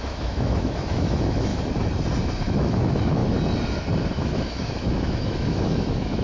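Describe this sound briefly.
Freight cars of a manifest train (tank cars, covered hoppers and coil cars) rolling past.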